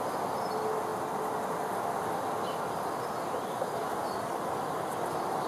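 Steady outdoor ambience: an even background hiss with faint, short, high chirps scattered through it.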